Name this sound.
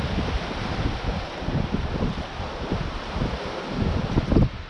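wind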